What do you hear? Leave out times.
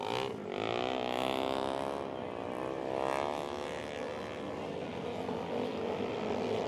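A pack of 450cc single-cylinder flat-track race bikes running hard on the dirt oval. Their engine notes rise and fall in pitch as the bikes pass and sweep through the turn.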